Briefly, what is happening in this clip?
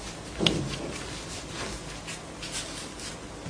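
Hands kneading and shaping bread dough on a wooden board: faint rubbing, pressing and light tapping.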